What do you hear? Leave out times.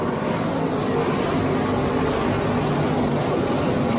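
A pack of pure/factory stock race cars racing on a dirt oval: a loud, continuous mix of engines at racing speed.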